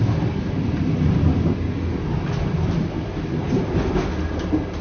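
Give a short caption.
Czech Railways passenger train running: a steady low rumble, with scattered sharp knocks and clanks.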